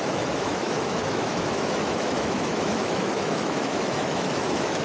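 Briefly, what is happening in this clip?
Mountain creek rushing steadily over rocks, heard from mid-stream.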